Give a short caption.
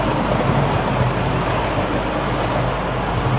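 Bachmann OO-gauge Mk2f model coaches running past on the layout.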